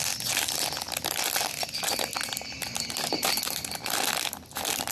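Clear plastic bag crinkling in irregular crackles as a hand squeezes and turns the bagged squishy toy inside it.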